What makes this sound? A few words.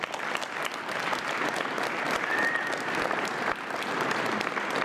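applause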